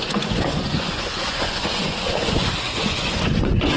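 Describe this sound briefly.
Mountain bike tyres rolling and crunching through dry fallen leaves on a dirt trail, with wind rumbling on the camera microphone.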